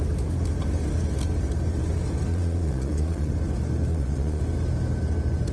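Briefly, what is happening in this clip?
Engines of a fast passenger ferry running steadily under way at speed, heard inside the cabin as a loud, even, low drone.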